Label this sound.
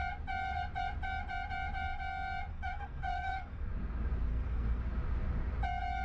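vehicle horn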